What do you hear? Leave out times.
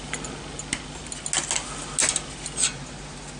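Plastic model sprue cutters snipping parts off a sprue: a handful of sharp, separate clicks as the jaws close through the plastic gates.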